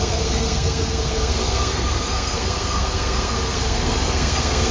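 Steady vehicle cabin noise inside an airport shuttle bus: a low engine rumble and hiss with a thin steady whine over it.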